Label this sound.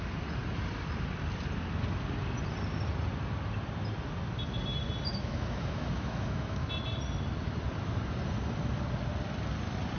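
road traffic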